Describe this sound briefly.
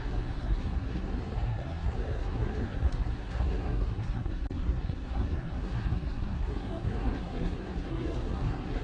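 Steady rushing of wind over the microphone of a camera riding on a moving bicycle, with low rumble from the ride.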